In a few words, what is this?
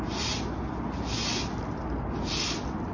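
broom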